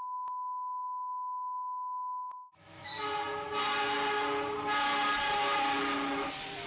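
A steady test-pattern tone stops abruptly after a little under three seconds. A diesel locomotive's multi-tone horn then blows loudly, its chord changing several times.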